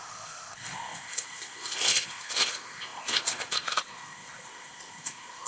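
Light metallic clicks and taps of bolts being handled and set into the end plate of an electric water pump motor, a cluster of sharp clicks between about two and four seconds in.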